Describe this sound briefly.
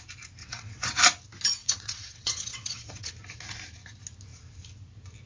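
Small metal lamp-socket parts clicking and clinking as they are handled and worked on by hand in a wooden jig: irregular sharp clicks and light metallic taps.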